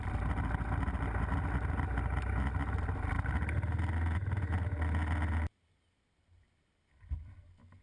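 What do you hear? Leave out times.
Off-road vehicle engine running under way, heard on board with wind rush.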